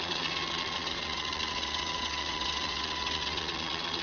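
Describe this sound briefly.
Diesel engines of a Hitachi wheeled excavator and a tractor running steadily under a low drone, with a high whine that drifts slightly in pitch as the excavator works its arm and bucket.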